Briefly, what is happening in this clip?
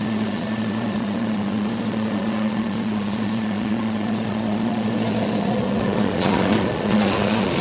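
Steady machine hum in an industrial 3D-printing hall, with a low held tone.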